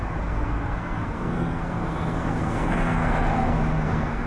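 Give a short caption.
City road traffic.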